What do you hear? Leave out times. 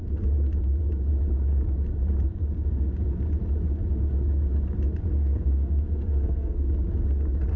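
Steady low rumble of wind buffeting the microphone and road noise from a bicycle riding downhill.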